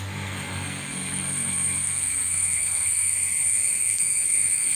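Steady, high-pitched insect drone that swells in about half a second in and then holds, over a low engine hum that fades out in the first two seconds; a single click at the very start.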